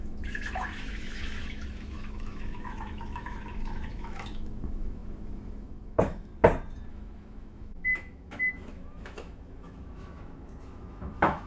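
Liquid poured into a stainless steel saucepan for about four seconds, followed by two sharp knocks, then two short high beeps from an induction hob's controls. Two more knocks come near the end, under a faint steady low hum.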